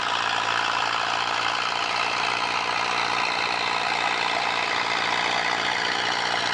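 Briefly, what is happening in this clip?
Massey Ferguson 185 tractor's four-cylinder diesel engine running steadily under load while pulling a rotary tiller through dry ground.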